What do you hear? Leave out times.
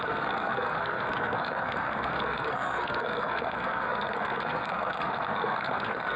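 Water trickling steadily from the outlet hose of the compost heater's pumped water loop into a tub, with a few faint clicks.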